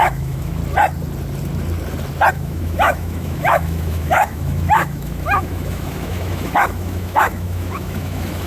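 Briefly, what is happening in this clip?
Jack Russell terrier puppy barking at the river in short, sharp yaps, about fourteen at uneven intervals, over a steady low rumble.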